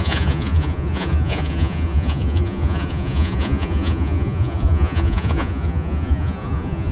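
Thin clear plastic bags of packaged toy figures rustling and crinkling in irregular bursts as a hand handles them, over a steady low hum.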